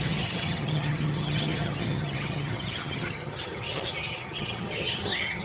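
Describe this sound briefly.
Many caged birds chirping and squawking in short, overlapping calls, over a steady low hum.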